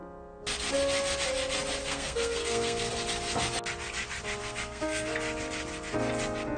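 A peeled Asian pear grated by hand on a flat metal grater tray: a rasping in repeated back-and-forth strokes that starts about half a second in and stops near the end.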